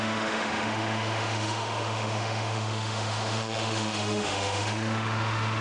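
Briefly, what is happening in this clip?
Makita cordless battery lawnmower running as it cuts long, thick grass: a steady motor and blade hum with a hiss of cut grass. The pitch sags briefly and recovers several times as the blade meets denser grass.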